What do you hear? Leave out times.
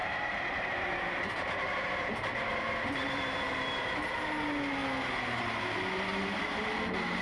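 Porsche GT3 Cup race car's flat-six engine at racing speed, heard inside the cockpit.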